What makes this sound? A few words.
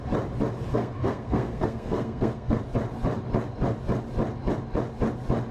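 steam locomotive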